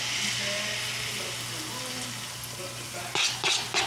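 Banana-fritter batter sizzling in hot oil in a frying pan, the sizzle starting as a spoonful drops in. Near the end come four sharp knocks within about a second, louder than the sizzle.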